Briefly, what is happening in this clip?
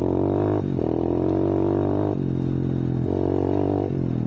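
125 cc pitbike's single-cylinder four-stroke engine heard from the seat while riding, revving up repeatedly and dropping off between rises as the throttle is opened and closed.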